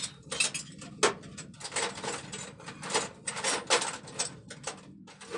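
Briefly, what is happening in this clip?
Irregular metallic clicks, clinks and knocks of hand tools and metal fittings being handled, over a low steady hum.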